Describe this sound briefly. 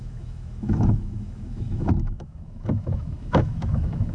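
Sounds aboard a fishing kayak on open water: a steady low hum.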